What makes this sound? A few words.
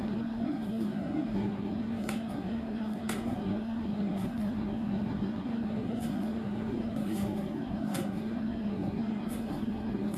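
scissors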